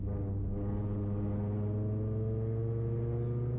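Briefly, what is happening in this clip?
Honda Civic Nouva's four-cylinder engine heard from inside the cabin, pulling hard up a steep climb.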